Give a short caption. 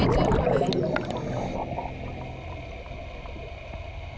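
Underwater audio of a diver's air bubbling past the microphone.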